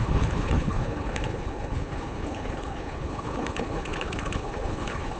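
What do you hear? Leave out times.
Motorcycle riding over a rough gravel road.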